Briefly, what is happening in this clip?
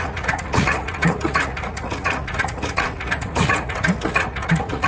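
12 hp Hercules hopper-cooled stationary engine running, its crank and valve gear making a fast, steady clatter of clicks with an occasional louder knock.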